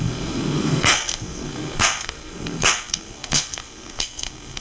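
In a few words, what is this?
cap gun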